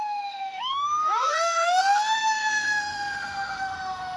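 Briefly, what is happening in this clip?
A fire engine's low engine rumble as it pulls out of the station.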